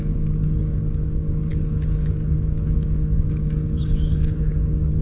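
A small electric motor humming steadily, with scattered light clicks and a short high chirping bird call about four seconds in.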